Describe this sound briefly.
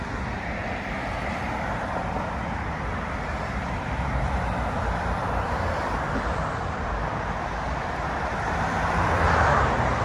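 Road traffic on a multi-lane city road.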